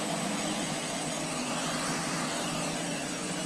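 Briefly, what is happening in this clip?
Homemade 3D-printed hexacopter's six brushless motors and propellers running steadily as it flies low, the pitch shifting slightly with the throttle.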